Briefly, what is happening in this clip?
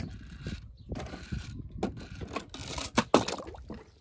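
Toy monster truck rolled and pushed over segmented plastic track, a clattering scrape full of quick clicks.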